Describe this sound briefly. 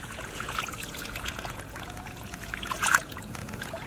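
Hands splashing and squelching in shallow muddy water while digging into the soft mud bottom, with scattered small splashes and drips.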